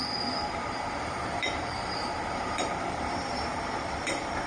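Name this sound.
machinery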